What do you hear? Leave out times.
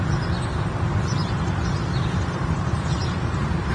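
Outdoor background noise: a steady low rumble, with short faint bird chirps scattered through it.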